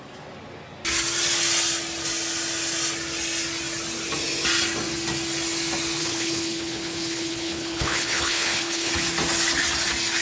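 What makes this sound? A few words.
motor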